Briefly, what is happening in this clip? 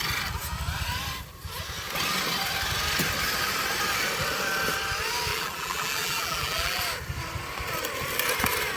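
Electric motor and geared drivetrain of a radio-controlled crawler truck whining as it crawls through mud, the pitch rising and falling with the throttle.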